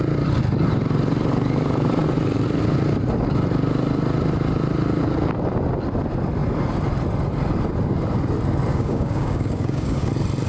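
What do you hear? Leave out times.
Motorcycle engine running at a steady cruise, heard from the rider's seat, with road and wind noise.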